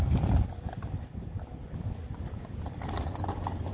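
Crunching and crackling of a child's bicycle tyres and training wheels rolling over a gravel-and-dirt driveway, with footsteps walking alongside. A low rumble sits under it for the first half second, then the crackle carries on at a lower, even level.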